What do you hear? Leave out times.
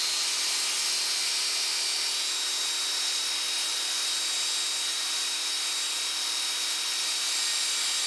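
Evolution Rage 5-S table saw running steadily with a high whine while its 10-inch blade cuts a Perspex acrylic sheet.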